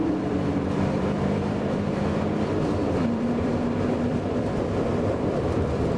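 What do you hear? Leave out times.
A BMW Z3 2.8 Roadster's straight-six engine heard from inside the cabin on track, with the revs climbing in several long rises and dropping back between them as the car accelerates, shifts and slows for corners. Steady road and wind noise runs underneath.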